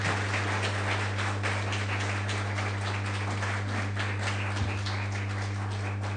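Audience applauding: many hands clapping in an even patter, over a low steady hum.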